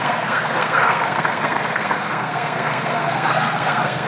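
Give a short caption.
Go-kart engines running as the karts lap the track.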